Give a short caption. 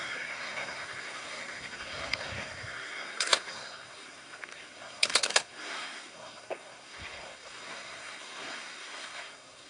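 Camera shutter clicks.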